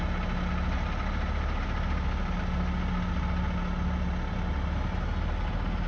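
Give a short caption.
A 2019 Peterbilt 389 semi truck's diesel engine running with a steady, deep drone as the rig drives slowly across the lot.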